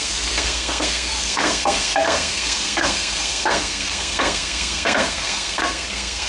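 A spatula stirring and scraping sautéing onions and spices in a nonstick frying pan, about one stroke every two-thirds of a second over a steady soft sizzle.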